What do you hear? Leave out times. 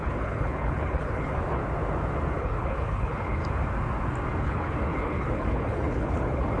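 Jet airliner engines at taxi power.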